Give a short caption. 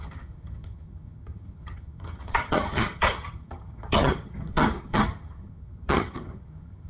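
A sealed Upper Deck Series One hockey card tin being opened and handled.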